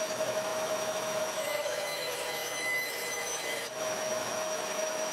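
Bandsaw fitted with a 1/2-inch blade cutting through scrap plywood, a steady sawing sound with a short dip about three and a half seconds in.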